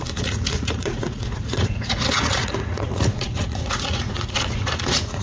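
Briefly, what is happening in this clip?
A young prairie dog rustling in shredded paper bedding and tearing at a cardboard box.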